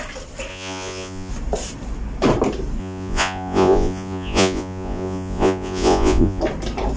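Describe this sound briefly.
Cloth wiping the stainless-steel lid of an electric sandwich press.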